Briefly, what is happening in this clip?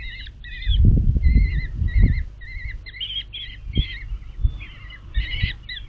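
Common kestrel chicks giving a steady run of short, repeated begging calls.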